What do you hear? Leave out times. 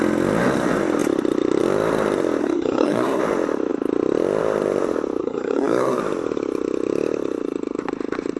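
3D Hobby Shop Edge 540 radio-controlled aerobatic model plane's motor and propeller, running on the ground with a loud, wavering note.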